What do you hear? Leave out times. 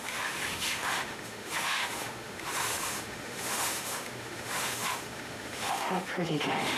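Stiff plastic deco mesh rustling and crinkling as it is handled, scrunched and fluffed on a wire wreath form.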